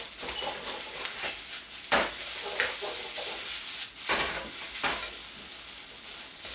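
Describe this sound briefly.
Fried rice with egg and shrimp sizzling steadily in a hot wok while a metal ladle stirs it, with irregular clanks and scrapes of the ladle against the wok.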